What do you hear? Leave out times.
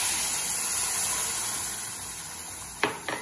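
Milk sizzling and hissing as it is poured into a hot nonstick pan of roasted semolina.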